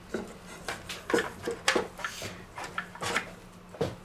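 Raw meat mixture being scooped by gloved hands out of a stainless-steel mixing bowl into a metal loaf tin: a series of irregular light knocks and scrapes of metal, about one every half second.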